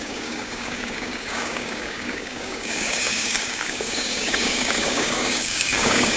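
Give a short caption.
Ibis Ripley 29er mountain bike riding a rough dirt trail: tyres rolling over dirt and rock under a steady rush of noise, the bike rattling.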